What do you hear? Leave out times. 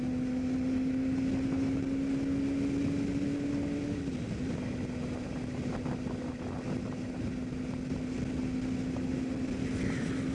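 Kawasaki ZZR400N's inline-four engine accelerating hard up through the gears. The pitch climbs and drops back at each upshift.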